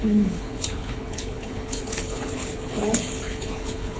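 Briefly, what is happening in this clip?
Scattered light clicks and taps of crab shell and utensils against plates while steamed crab is picked apart and eaten, over a steady low hum.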